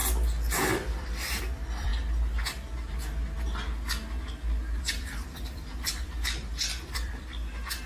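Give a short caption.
Close-miked eating sounds: a person slurping vermicelli noodles off steamed mussel shells and chewing. About five loud sucking slurps are spread through, between many small wet mouth clicks, over a steady low hum.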